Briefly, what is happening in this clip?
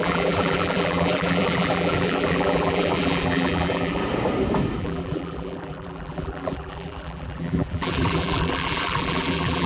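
Passenger coaches rolling past, their wheels clattering over the rails.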